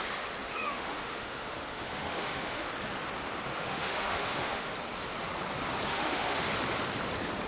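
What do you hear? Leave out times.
Ocean waves breaking and washing up a shore.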